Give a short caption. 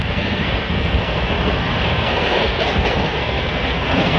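Express passenger train running at speed, heard from an open coach doorway: a loud, steady rumble and rush of the wheels on the rails.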